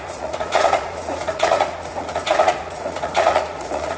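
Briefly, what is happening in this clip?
Manesty 3 single-punch tablet press running.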